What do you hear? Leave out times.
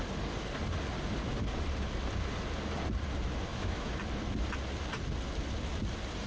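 Heavy rain drumming on a car's roof and windshield, heard from inside the cabin, over the steady low rumble of the car driving.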